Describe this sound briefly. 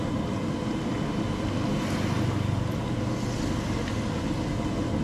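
Oil sizzling and bubbling as samosas deep-fry in a large iron kadai, over a steady low rumble.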